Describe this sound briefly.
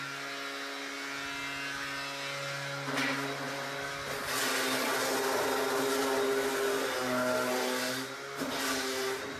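Handheld electric palm sander running steadily while sanding wooden bed slats.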